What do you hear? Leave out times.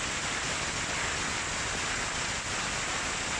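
Strings of firecrackers going off in a loud, dense, unbroken crackle.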